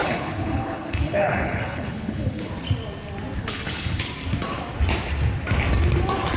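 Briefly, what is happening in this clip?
Badminton play on a hardwood gym floor: sharp racket strikes on the shuttlecock, short high-pitched sneaker squeaks and footfalls, with voices in the echoing hall.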